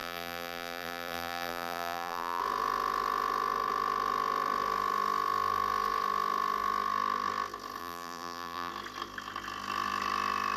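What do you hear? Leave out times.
Espresso machine's pump humming steadily as it pushes water through the coffee puck during extraction.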